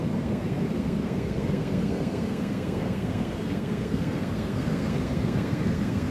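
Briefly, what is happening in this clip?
Ocean surf breaking in a steady wash, mixed with wind rumbling on the microphone.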